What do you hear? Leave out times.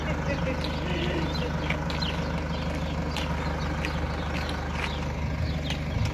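A steady low hum.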